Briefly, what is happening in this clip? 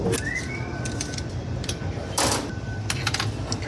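Scattered small clicks and taps of bicycle drivetrain parts and packaging being handled on a workbench.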